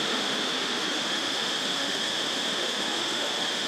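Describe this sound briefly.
Steady forest ambience: a continuous high-pitched insect drone over an even hiss.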